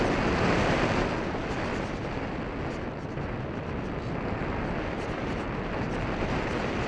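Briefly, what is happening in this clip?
RC airplane in flight heard through its onboard keychain camera: a steady high-pitched whine.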